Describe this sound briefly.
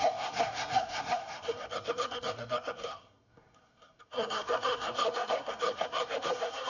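Hand saw cutting through a wooden board held in a bench vise.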